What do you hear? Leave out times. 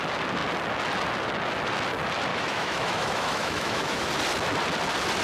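Steady, loud wind buffeting the microphone on an inflatable boat under way, over the rush of water along the hull.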